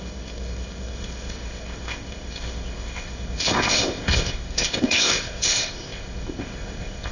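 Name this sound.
frying food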